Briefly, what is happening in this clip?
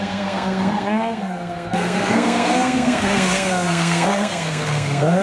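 Ford Escort RS1600 rally car's four-cylinder engine revving hard at full throttle.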